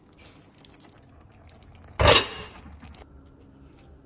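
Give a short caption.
Cooking sounds from a pan of food.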